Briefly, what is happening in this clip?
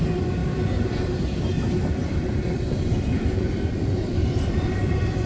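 Double-stack intermodal freight train's loaded container well cars rolling past close by, a steady loud rumble of wheels on rail.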